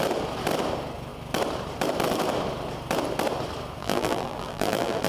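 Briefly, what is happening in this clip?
Aerial fireworks display.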